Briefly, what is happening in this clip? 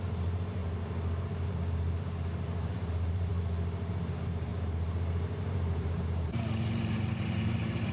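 Car engine running at steady low revs.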